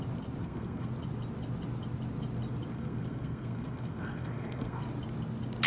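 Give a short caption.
A few small metallic clicks from a padlock's brass lock cylinder being handled and worked in the fingers.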